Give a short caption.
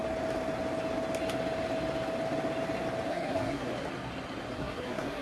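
Electric domestic sewing machine running steadily as it stitches a seam.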